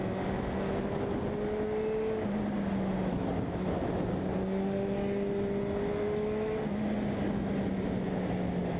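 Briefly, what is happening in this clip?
1998 Suzuki Bandit's inline-four engine heard on board while riding, its note climbing and falling with the throttle through the bends, with a couple of brief breaks where the pitch drops. Wind rushes over the microphone.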